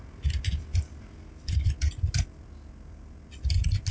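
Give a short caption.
Computer keyboard typing, sped up: quick clusters of key clicks, each with a soft thud, broken by short pauses.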